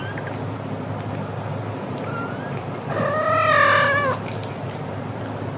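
A cat gives one drawn-out meow about a second long, a little past halfway, falling slightly in pitch as it ends. A brief faint squeak comes shortly after the start.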